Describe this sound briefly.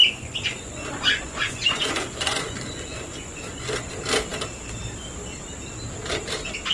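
Three spells of fast, rough, rhythmic scraping from hand tools working a knife blade, the loudest sound, with birds chirping and a steady high insect drone behind.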